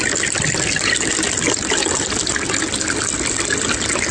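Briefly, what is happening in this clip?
Water running steadily over the V matting of a cube sluice, a continuous rushing splash.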